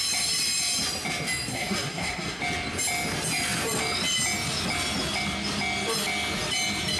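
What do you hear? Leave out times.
Container freight wagons rolling past with wheel rumble and clatter, under a Japanese level-crossing warning bell ringing in a steady repeating two-tone beat.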